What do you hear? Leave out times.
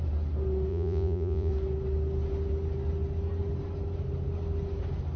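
Passenger-cabin sound of a 2007 Orion VII hybrid-electric transit bus running: a steady low rumble with a humming tone above it that cuts in and out and edges up in pitch at times. A few brief rushes of noise come through.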